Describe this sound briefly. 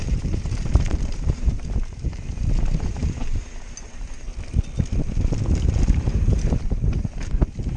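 Mountain bike (Canyon Spectral AL 7.0 EX) descending a dirt trail at speed: wind buffets the camera microphone over a deep rumble of the tyres on dirt, with frequent clatters and knocks from the bike over bumps.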